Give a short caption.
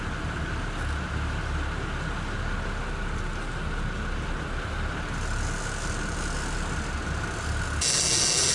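A boat engine running steadily at sea.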